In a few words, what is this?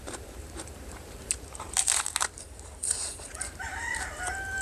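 rooster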